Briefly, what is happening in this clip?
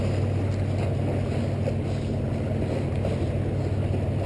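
Small waves washing and splashing against jetty rocks, with wind on the microphone and a steady low drone underneath.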